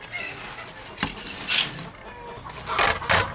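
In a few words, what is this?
rice washing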